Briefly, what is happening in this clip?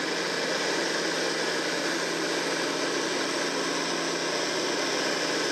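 Farm-stock International Harvester tractor's diesel engine running hard under load, pulling a weight-transfer sled, a steady heavy drone throughout.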